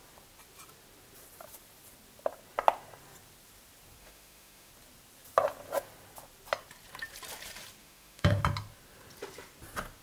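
Siemens A40 phone's plastic housing parts being laid into a glass dish of soapy water: scattered light clicks and knocks of plastic against glass, a soft swish of suds, and one duller, deeper thump past the middle.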